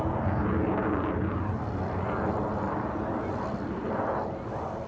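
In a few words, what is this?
jet engine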